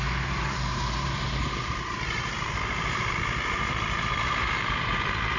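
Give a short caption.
MTZ tractor's diesel engine running steadily under load as it pulls a working round baler, growing louder as it comes closer.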